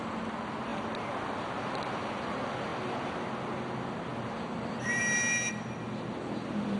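One short referee's whistle blast about five seconds in, lasting under a second, over steady background noise; in a penalty shootout it is the signal for the kick to be taken.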